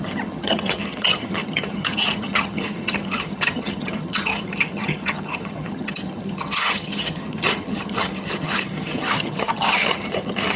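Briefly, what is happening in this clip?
Close-miked crunching and chewing of crispy fried pork in glutinous rice batter (chapssal tangsuyuk): a run of crisp bites and chews.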